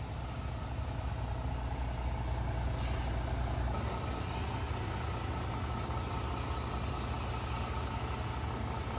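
MAN concrete mixer truck's diesel engine running steadily, a low hum under a broad mechanical noise that grows a little brighter about three seconds in.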